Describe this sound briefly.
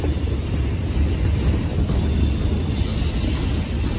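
Freight cars (tank car, gondola and covered hoppers) rolling past close by, making a steady heavy rumble of steel wheels on rail.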